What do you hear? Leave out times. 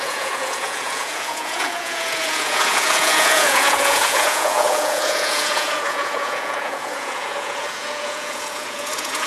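Electric Miss Geico RC speed boat running on a pond.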